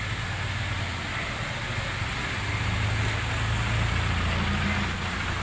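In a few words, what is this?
motorcycle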